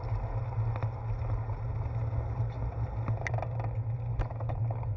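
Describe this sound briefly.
Wind buffeting a handlebar-mounted GoPro's housing, with the rumble and scattered rattles of a bicycle rolling over pavement.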